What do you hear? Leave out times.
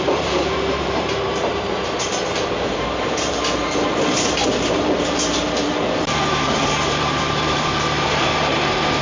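Interior of a KiHa 120 diesel railcar under way: the diesel engine drones steadily while the wheels click and knock over rail joints.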